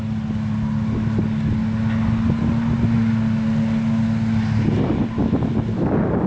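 Claas Jaguar self-propelled forage harvester chopping grass alongside tractors, a steady droning hum. Wind buffets the microphone throughout and grows stronger about five seconds in, covering the hum.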